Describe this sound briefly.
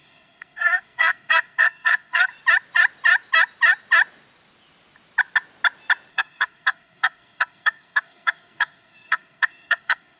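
A turkey call working hen yelps.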